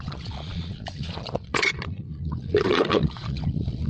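Seawater sloshing and splashing on a wet tidal flat, with two short louder splashes, one about one and a half seconds in and another around three seconds in, over a steady low rumble.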